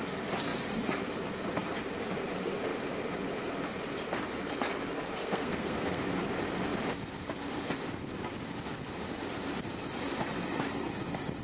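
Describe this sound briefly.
Steam-hauled passenger train running along the line, heard from a carriage window: a steady rumble of coach wheels on the rails with scattered clicks over the rail joints.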